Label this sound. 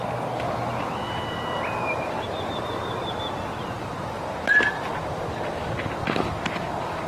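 baseball bat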